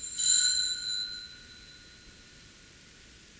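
Altar bell struck once about half a second in, ringing with several clear high tones that fade over a second or two. It marks the elevation of the consecrated host.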